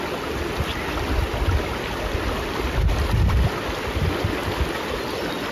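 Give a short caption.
River current rushing steadily over rocks in a shallow riffle.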